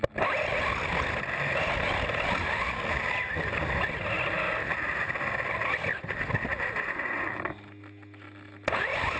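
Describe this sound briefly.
Onboard sound of an electric RC car racing on a track: wind and tyre noise with the brushless motor's whine rising and falling as it speeds up and slows.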